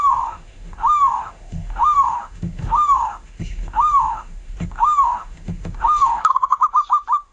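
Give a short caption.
Zebra dove (perkutut) cooing loudly.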